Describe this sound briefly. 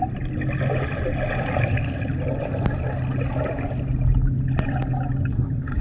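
Underwater sound picked up through an action camera's housing.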